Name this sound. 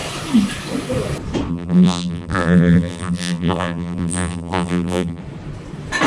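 laughter and tableware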